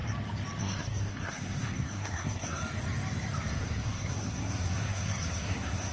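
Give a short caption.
Outdoor ambience: a steady low rumble with a faint, high chirping in short, evenly spaced runs.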